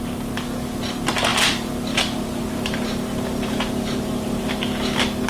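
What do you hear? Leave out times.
Metal offset spatula spreading chocolate génoise batter on a parchment-lined baking tray: scattered light clicks and scrapes.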